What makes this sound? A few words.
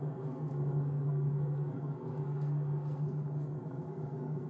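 car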